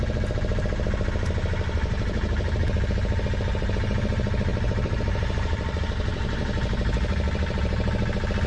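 A fishing boat's engine running steadily, with a fast, even pulse.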